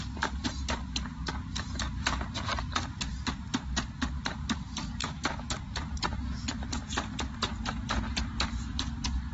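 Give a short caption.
Wooden pestle pounding in a small bowl.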